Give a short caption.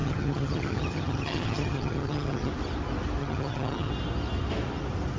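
Outdoor background noise: a steady low rumble with a few short, faint high chirps.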